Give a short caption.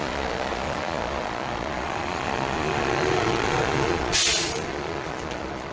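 Highway traffic passing close below: lorries and cars going by, their tyre and engine noise swelling and fading as each one passes.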